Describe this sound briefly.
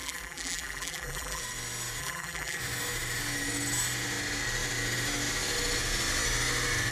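Bandsaw running and cutting through a wooden decoy head blank: a steady motor hum with a whirring blade, growing gradually louder.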